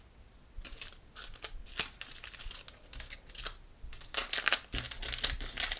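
Small plastic bags of diamond-painting drills crinkling and rustling in irregular bursts as they are picked up and sorted by hand, with a brief lull about half a second in.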